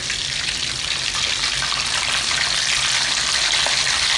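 Breaded stuffed green chillies deep-frying in hot oil in a kadai: a steady crackling sizzle that grows a little louder toward the end.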